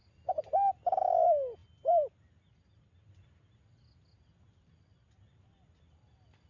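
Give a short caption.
Spotted dove cooing.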